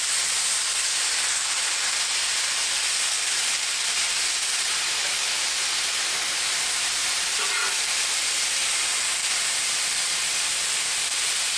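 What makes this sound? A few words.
frying food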